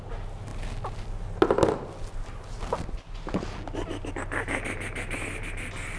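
Rustling and scattered knocks of a person getting up from a chair and moving about, then a drawn-out squeak with fine clicking over the last two seconds. A steady low hum runs underneath.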